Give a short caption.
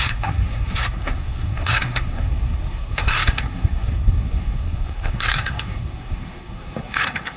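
Ratchet wrench clicking in short, uneven runs as it is worked on the oil filter, over a steady low rumble.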